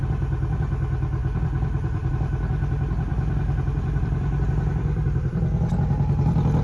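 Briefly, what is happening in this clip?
2004 Yamaha 90 hp four-stroke outboard, on flushing water, cranked with a newly fitted starter relay. A few faint clicks.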